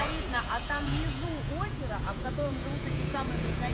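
Street sounds: a vehicle engine running low and steady from about a second in, under indistinct voices.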